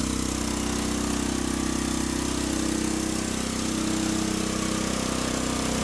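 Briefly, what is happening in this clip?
Portable generator's engine, fitted with a 'Thunderstorm generator' device, running steadily under load from a fan heater.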